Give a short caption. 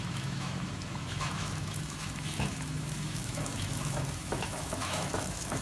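Batter for a fried cake frying in hot oil in a wok: a steady sizzle with frequent crackling pops.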